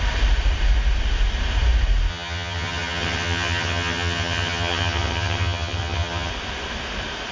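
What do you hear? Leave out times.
MiG-29 jet fighter in flight: its twin turbofan engines and rushing air make a steady, loud noise.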